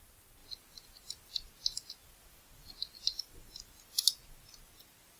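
Computer keyboard being typed on: irregular key clicks, a few a second, with a louder clatter of keys about four seconds in.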